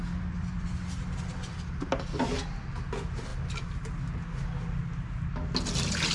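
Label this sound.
pouring water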